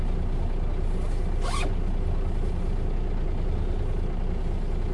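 Mercedes-Benz O407 bus running, heard from inside as a steady low rumble, with one short swishing sound a little under two seconds in.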